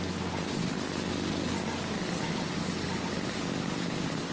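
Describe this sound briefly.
Domestic cat purring faintly and steadily while it is massaged by hand.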